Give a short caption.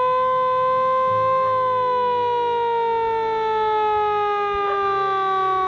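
Civil-defence air-raid siren winding up.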